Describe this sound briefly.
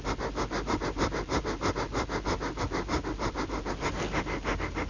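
Kundalini yoga Breath of Fire.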